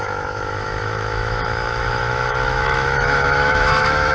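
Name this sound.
motorcycle engine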